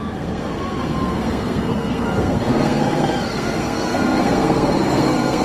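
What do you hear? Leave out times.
Tank driving at speed, its engine running under load with a steady high whine.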